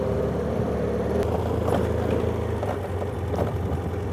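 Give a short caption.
BMW F800GS parallel-twin motorcycle engine running steadily as the bike rolls along a dirt track, with a few faint ticks over it.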